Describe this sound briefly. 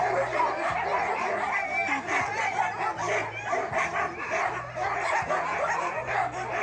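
A yard of harnessed sled dogs barking and yelping over one another without a break, a constant din of many dogs at once. It is the eager clamour of dogs in harness waiting to run.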